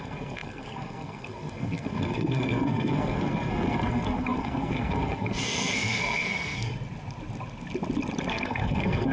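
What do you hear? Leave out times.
Scuba diver breathing through a regulator underwater.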